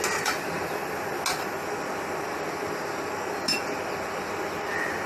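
Metal spatula clinking against a non-stick kadai as a bay leaf and dried red chilli are stirred in a little hot oil: four short sharp taps, the last about three and a half seconds in, over a steady faint hiss.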